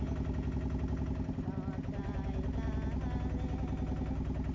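Small river boat's engine running steadily under way, with a fast even pulse.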